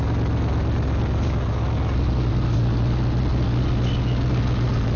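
Off-road buggy's engine idling steadily, then cutting off abruptly near the end.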